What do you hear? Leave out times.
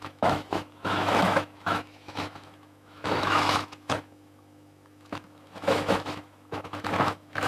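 A cardboard parcel being torn open by hand and a plastic bag of Christmas decorations pulled out: tearing cardboard and crinkling plastic in irregular bursts, with sharp clicks.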